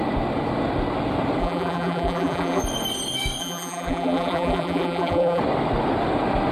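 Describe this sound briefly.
Kyoto Tango Railway KTR 700 series diesel railcar pulling slowly into the platform, its running gear rumbling steadily on the rails.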